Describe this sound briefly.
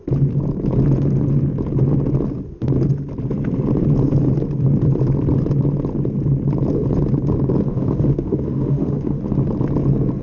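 Mountain bike riding fast down a dirt trail.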